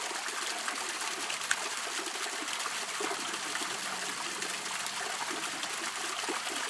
Soundscapes > Nature
Medium Stream Reverb
drops, stream, river